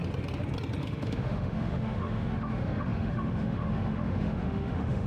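Street traffic: cars and SUVs driving past at low speed, a steady rumble of engines and tyres, with a few faint short high chirps over it.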